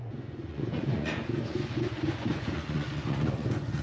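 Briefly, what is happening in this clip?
Street ambience with a steady low hum throughout.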